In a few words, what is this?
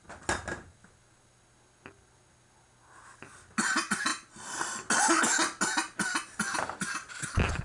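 cough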